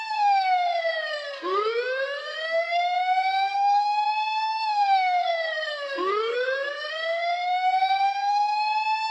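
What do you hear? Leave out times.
Mock emergency-alert warning siren wailing in a repeating cycle.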